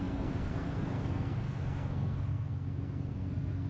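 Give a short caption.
Motorboat underway: the engine runs with a steady low hum, under the rush of water along the hull and wake and wind buffeting the microphone. The mix of engine and water shifts a few times.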